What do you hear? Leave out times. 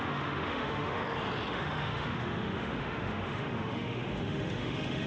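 Road traffic passing close by.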